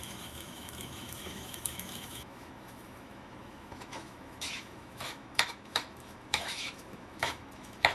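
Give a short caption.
Sesame seeds ground with a pestle in a small mortar.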